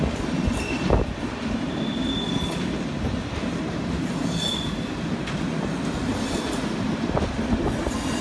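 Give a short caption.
Freight train of loaded car-carrier wagons rolling past: a steady rumble of steel wheels on the rails.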